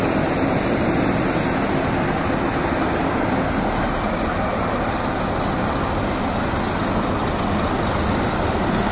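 Coach engines idling, mixed with passing road traffic: a steady, even noise with no distinct events.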